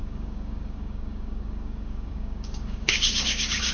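A low steady electrical hum, then from about three seconds in a loud rasping, rubbing noise with a fast, even grain.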